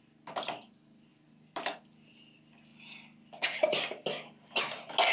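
Water splashing and dripping as plastic shower parts are lifted out of a basin of soaking liquid with pliers. It comes in several short separate bursts, the loudest near the end.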